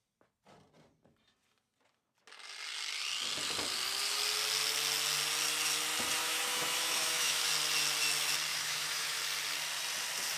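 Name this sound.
angle grinder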